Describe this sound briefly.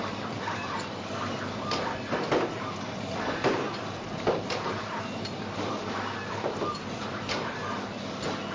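Powder sachet packaging machine running: a steady mechanical clatter with irregular sharp clicks and knocks over it.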